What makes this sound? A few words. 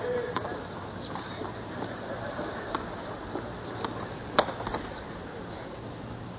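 tennis rally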